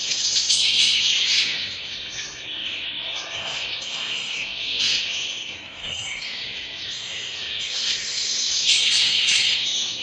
Soundscapes > Nature
Forest atmosphere 003(localization Poland)
rural, atmosphere, ambient, soundscape, Poland, environmental, calm, nature, wild, birdsong, natural, background, European-forest, peaceful, outdoor, birds, ambience, forest, field-recording